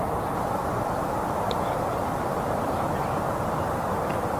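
Steady outdoor background noise, a low rumble and hiss with no clear source, and one faint tick about one and a half seconds in.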